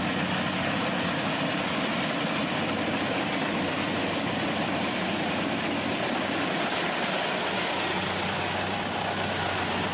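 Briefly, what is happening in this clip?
Kubota DC-70 combine harvester running steadily while it cuts and threshes rice: a constant diesel engine drone with a steady low hum and machinery noise over it.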